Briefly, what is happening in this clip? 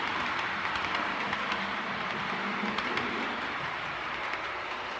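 Märklin HO-scale model TEE train rolling along the layout track: a steady rolling rattle with light irregular clicks that slowly fades as the train moves away.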